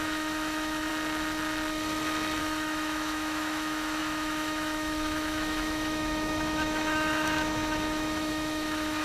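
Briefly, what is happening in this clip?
Electric motor and propeller of a Hawk Sky RC plane running at steady throttle, a whine held at one unchanging pitch, over a rushing hiss of wind on the onboard camera.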